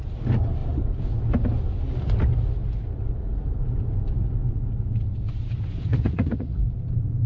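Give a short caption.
Low cabin rumble of a Mercedes-Benz S680 Guard's twin-turbo V12 engine and its tyres on the road, heard from inside the car, with a few scattered clicks.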